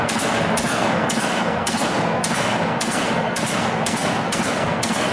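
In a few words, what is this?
rifle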